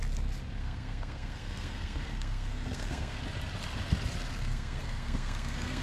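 Jeep Wrangler crawling slowly over loose rock, its engine running low and steady, with tyres crunching on stones and scattered clicks of rock. A single sharper knock comes about four seconds in.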